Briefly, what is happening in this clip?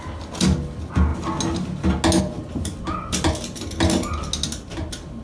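Garbage disposal mounting ring hardware clinking and knocking against the sink flange of a stainless steel sink as it is pressed into place: about half a dozen sharp metallic clicks and taps, some ringing briefly.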